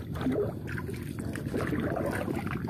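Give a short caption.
A wooden paddle stroking through calm water beside a small wooden boat, the water swishing with each pull.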